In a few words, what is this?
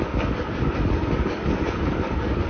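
rumble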